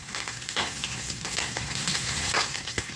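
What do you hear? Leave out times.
Pork belly pieces searing in hot oil in a cast-iron skillet: a steady sizzle with frequent sharp pops and crackles.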